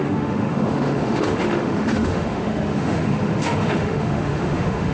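A train's push-button sliding door opening after its open button is pressed, with a few sharp clunks, over steady station and train noise.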